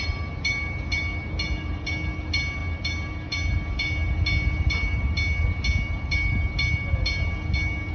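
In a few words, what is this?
warning bell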